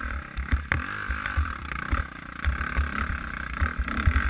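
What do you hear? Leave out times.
KTM dirt bike's engine running under riding load along a trail, its note rising and falling, with heavy wind rumble on the helmet-mounted microphone.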